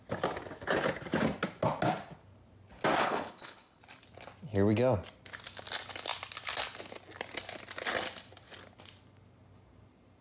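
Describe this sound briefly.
Plastic wrap and foil trading-card packs crinkling and tearing as a cardboard mega box is opened and its packs are unwrapped, in irregular rustling bursts.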